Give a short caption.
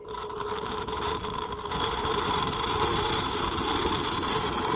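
Fun Kitchen soup maker's blender motor running on its mix setting, churning soup in which the potato pieces are still hard.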